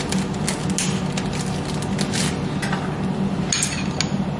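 Kitchen handling sounds: a plastic bag rustling as a lemon half is put away, then a metal spoon clinking in a glass bowl of sauce, with one sharp clink near the end. A steady low hum runs underneath.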